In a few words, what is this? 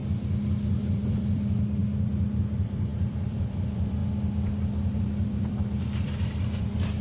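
boat engine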